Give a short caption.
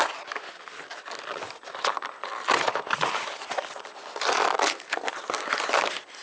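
Cardboard box and its packing being pulled and torn open by hand: irregular crinkling and tearing, with several sharp cracks. The packing is tight, and the part is hard to get out.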